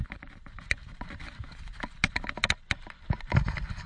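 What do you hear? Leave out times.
Scott Genius 740 full-suspension mountain bike descending a rough dirt trail: a constant clatter of knocks and rattles from the bike and camera over bumps, with tyre noise and wind rumbling on the microphone.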